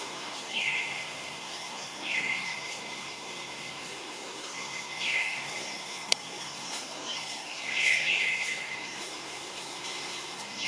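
Short calls falling in pitch, about six of them, two close together past the middle, over faint outdoor background noise, with a single sharp click a little after the middle.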